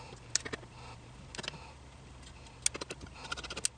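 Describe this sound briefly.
Small metallic clicks, taps and rattles of a small screwdriver working the screws of a resin printer's FEP film frame, with loose screws and the metal frame being handled on a workbench mat.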